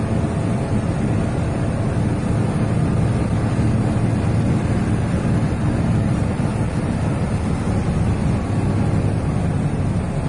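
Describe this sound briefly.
Steady engine drone and road noise of a heavy vehicle climbing and cornering, heard from the cab, with wind buffeting the microphone.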